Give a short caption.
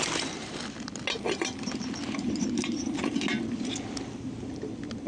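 Scattered light clicks and taps of small objects being handled, a few at a time.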